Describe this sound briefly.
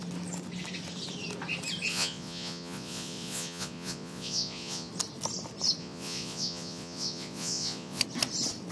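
Small birds chirping in many short, high calls, with faint scattered clicks.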